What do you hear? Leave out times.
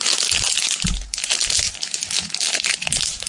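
Foil wrapper of a Pokémon card booster pack crinkling and crackling steadily as fingers pick and pull at it, trying to tear it open; the pack is hard to open.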